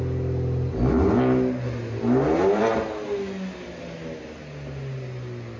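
A 2015 Ford Focus ST's turbocharged 2.0-litre four-cylinder, heard through a Carven TR-series muffler with the rear muffler deleted and a dual tip. It idles, is revved up sharply about half a second in, then revved again a second later, and settles back to a steady idle.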